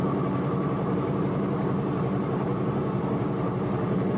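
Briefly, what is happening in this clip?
Semi-truck's diesel engine and road noise at highway cruising speed, a steady drone that holds its pitch throughout.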